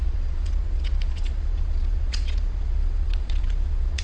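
Computer keyboard keys clicking in a handful of scattered, irregular keystrokes. Under them runs a steady low electrical hum.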